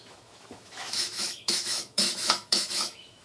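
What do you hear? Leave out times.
MIG welding arc from a Miller Multimatic 255.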